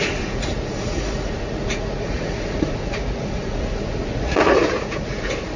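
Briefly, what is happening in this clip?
Kitchen utensil handling over a steady low hum.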